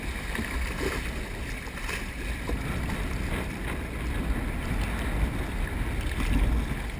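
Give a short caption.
Shallow river water rushing and lapping around a plastic sit-on-top kayak as it is paddled through riffles. There are a few sharp knocks from the paddle and hull.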